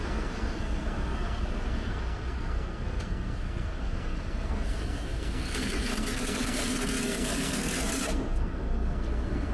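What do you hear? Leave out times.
City street traffic: a steady low rumble of vehicles.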